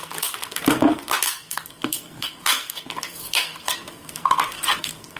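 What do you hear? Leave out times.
Plastic case of a laptop battery pack being pried open along its seam with a screwdriver: irregular cracks, snaps and scraping clicks, coming in clusters with short pauses between.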